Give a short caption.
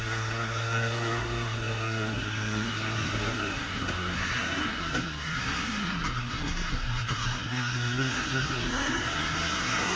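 BMW 2002 ti's four-cylinder engine under race power, heard from inside the cabin, revving up and dropping in pitch several times as it lifts off and changes gear.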